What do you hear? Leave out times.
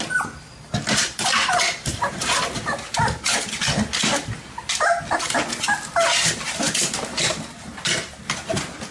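Four-week-old Korean Jindo puppies giving short high whimpers and squeaks, with scrabbling and rustling as they clamber over the blanket and the plastic tub.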